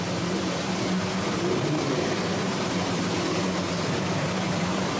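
Lamborghini Aventador's V12 engine running at low revs as the car creeps along, with a steady hiss of falling rain.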